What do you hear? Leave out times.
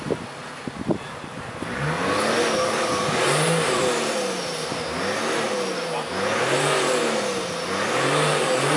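Toyota Land Cruiser 70's engine revving up and down again and again as it drives through deep mud.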